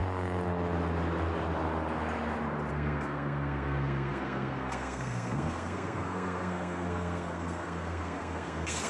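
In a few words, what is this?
drone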